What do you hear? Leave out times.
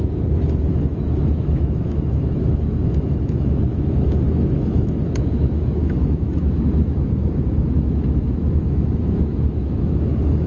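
Airbus A319 passenger-cabin noise in flight: a steady, deep rumble of engines and airflow that does not change.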